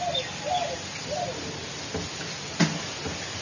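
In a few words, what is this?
bird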